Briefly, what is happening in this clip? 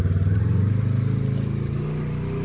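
Polaris RZR XP 1000 side-by-side's parallel-twin engine running as it plows snow with its blade, growing louder as it comes closer.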